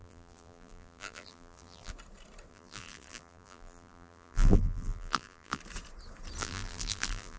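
Small birds at a winter feeder: sharp pecking and tapping clicks, with a loud wing flutter a little past halfway.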